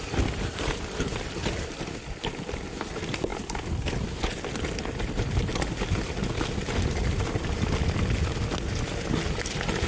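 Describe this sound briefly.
Mountain bike riding down a rocky forest singletrack: tyres rolling and crunching over dirt, leaves and loose stones, with frequent rattles and knocks from the bike and a low rumble of wind noise.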